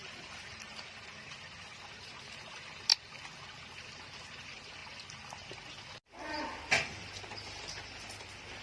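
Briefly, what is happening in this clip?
Puppies nursing from their mother: wet suckling and small smacking clicks over a steady hiss.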